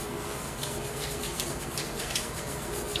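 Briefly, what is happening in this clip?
A damp paper towel dabbing and rubbing on a painted chalkboard, a string of short, faint scuffs as excess paint is wiped away.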